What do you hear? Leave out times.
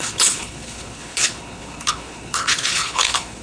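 Spoon scraping and clinking against a mixing bowl in irregular short strokes.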